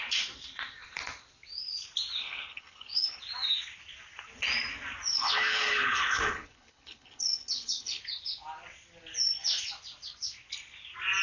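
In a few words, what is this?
bird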